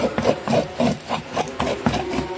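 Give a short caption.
Pestle grinding wet chili sambal with shrimp paste in a cobek mortar: a quick, uneven run of knocks and scrapes as the pestle is worked round and pressed against the bowl.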